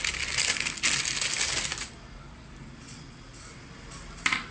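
Clear plastic bag crinkling and rustling as it is handled for about two seconds, then quieter, with two sharp clicks near the end.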